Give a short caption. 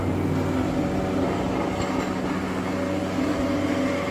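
Multico TH3 thickness planer, its straight-knife cutterhead planing a wide oak board.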